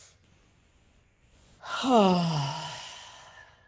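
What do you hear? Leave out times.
A woman doing forceful open-mouthed breathwork: an audible exhale that falls in pitch as a voiced sigh, a long breath without voice.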